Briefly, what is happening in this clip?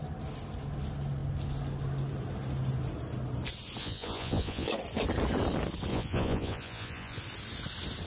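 Compressed air hissing out of a punctured car tyre in bursts while a reamer and plug-insertion tool are worked in the hole.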